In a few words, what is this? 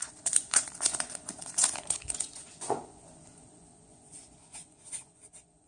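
pack wrapper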